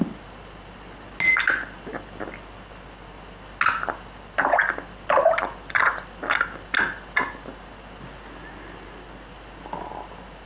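A sharp clink with a brief ringing tone, then a run of about seven knocks roughly half a second apart.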